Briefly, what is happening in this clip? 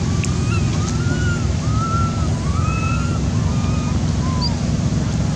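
A young long-tailed macaque giving a string of short, high coos that rise and fall in pitch, over a steady rush of wind noise on the microphone.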